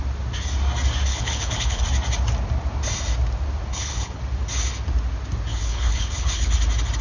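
Black marker pen rubbing on paper in short repeated strokes, colouring a drawn foot in solid, over a steady low hum.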